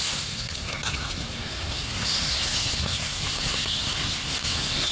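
Pot of turmeric water boiling over a fire, bubbling and hissing steadily, with a couple of sharp plops in the first second as pieces of conch meat are dropped in.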